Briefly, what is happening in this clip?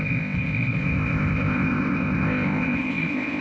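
Single-cylinder four-stroke engine of a YCF 125cc pit bike running hard on track, heard from an onboard camera, its pitch repeatedly dropping and climbing again with the throttle. A steady high whine and wind rush sit under it.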